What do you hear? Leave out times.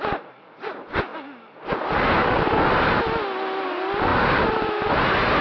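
Walkera F210 FPV racing quadcopter's brushless motors and propellers whining, heard from its onboard camera, the pitch rising and falling with the throttle.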